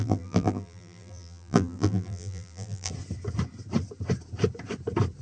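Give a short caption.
Hand screwdriver working the screws out of a plastic switch panel: a run of irregular sharp clicks.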